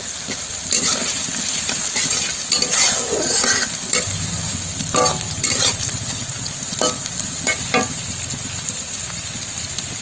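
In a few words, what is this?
frying food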